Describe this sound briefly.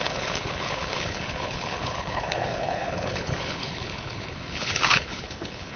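Wood fire burning under a pot of rice, a steady hiss with small crackles.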